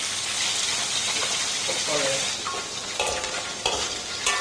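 Thick red sweet-and-sour sauce sizzling in a steel wok as a metal spatula stirs it. In the second half the spatula strikes the wok three times, sharp clanks that ring briefly.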